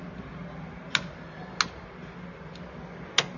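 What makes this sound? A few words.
clicks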